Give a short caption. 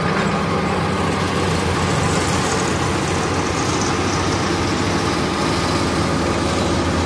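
Dynapac CA25D single-drum road roller's diesel engine running steadily, heard up close.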